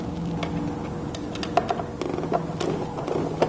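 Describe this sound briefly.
Number one Phillips screwdriver backing out small screws with washers from a Vespa GTS's plastic handlebar cover: scattered light clicks and ticks over a faint steady hum.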